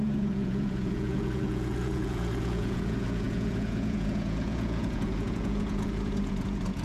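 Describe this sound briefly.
Homemade 5-litre V12 engine idling steadily.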